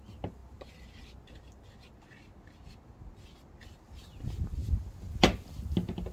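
Hands kneading soft dough on a wooden board: quiet rubbing and dull pressing thumps. Near the end comes one sharp wooden knock, a wooden bowl being set down, followed by a few lighter knocks.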